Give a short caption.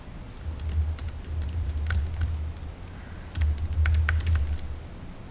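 Typing on a computer keyboard: runs of quick key clicks in several short bursts with brief pauses between them.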